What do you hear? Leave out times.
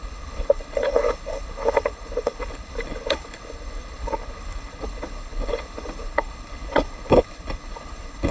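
Rats scurrying and rustling in dry straw, with scattered small ticks and scrapes.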